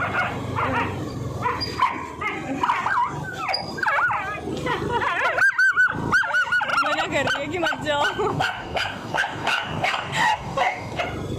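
Several street dogs barking and yelping repeatedly at a passing scooter as they chase it, a rapid run of short, sharp calls.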